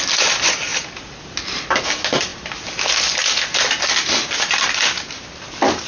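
Foil wrapper of a dark chocolate bar crinkling and rustling in the hands as it is unwrapped, in irregular rustles with short pauses.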